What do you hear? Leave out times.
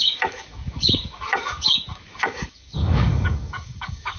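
Domestic chickens clucking.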